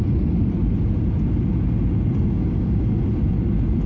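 Steady cabin noise of a Ryanair Boeing 737-800 on approach, heard from inside the cabin: a loud, even rumble of engines and airflow.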